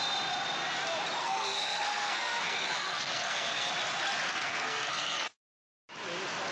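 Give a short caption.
Echoing indoor sports-hall din: many voices calling and chattering from play on many volleyball courts.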